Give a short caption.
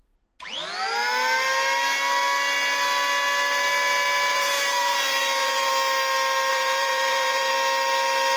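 Electric hand planer switched on with a click.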